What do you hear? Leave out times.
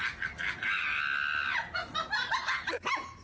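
Puppy yapping at a larger dog in play.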